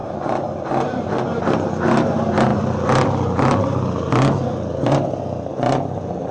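Scania 143H V8 450 truck's 14-litre V8 diesel revved hard while pulling away, blowing black smoke. It comes in short, sharp blasts over a steady engine note, several a second at first, then spreading out to about one a second.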